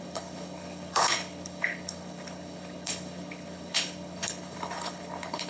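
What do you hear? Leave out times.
A handful of short knocks and clinks from a stainless steel mixing bowl and the julienned carrots in it being handled.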